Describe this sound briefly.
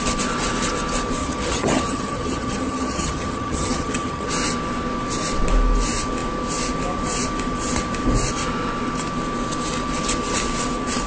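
Tissue paper rustling and rubbing as a small DC motor's metal housing is handled and wiped clean.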